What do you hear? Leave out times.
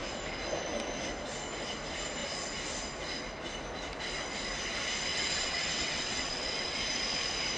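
A train moving slowly through station track, its wheels squealing in a high ringing chord on the curves over a rumble of running gear and clicks over rail joints.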